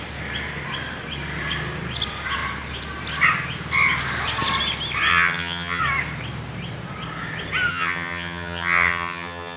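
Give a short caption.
Birds calling on and off in short, scattered calls.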